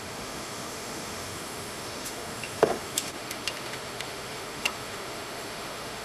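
A handful of sharp metal clinks from a wrench on the bolts of an old diesel engine. The loudest comes about two and a half seconds in with a short ring, and the others follow over the next two seconds, over a steady hiss.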